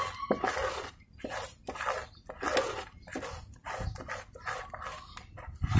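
Plastic spatula stirring and scraping a thick, wet fishing-bait dough in a plastic bowl: irregular squelching strokes, about one or two a second.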